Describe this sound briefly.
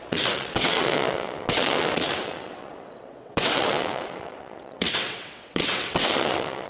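Cherry Bomber 10-shot, 200-gram consumer firework cake firing.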